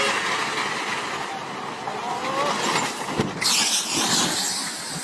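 Heavy tanker truck running as it moves along, then a crash a little over three seconds in as it tips over onto its side, followed by a loud rushing hiss for about half a second.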